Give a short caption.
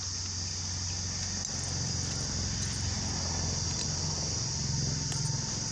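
A steady, high-pitched insect chorus.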